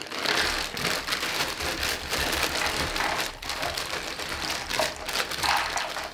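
About a thousand cardboard jigsaw puzzle pieces pouring out of a plastic bag into a cardboard puzzle box: a continuous clatter of many small pieces landing, with the plastic bag crinkling as it is shaken.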